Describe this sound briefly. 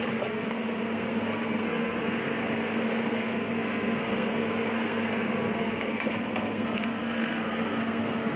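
Komatsu WB140-2N backhoe loader's diesel engine running steadily while the backhoe boom and stick are worked hydraulically.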